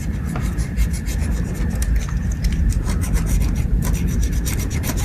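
Cotton swab scrubbing corroded copper traces on a circuit board: continuous fine, scratchy rubbing as the corrosion from a leaked battery pack is cleaned off.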